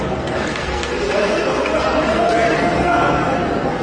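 Voices of spectators around the mat calling out and talking over one another in a large hall, with no clear words.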